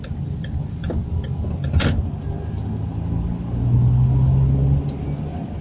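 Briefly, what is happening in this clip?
Car engine and road noise heard from inside the cabin while driving.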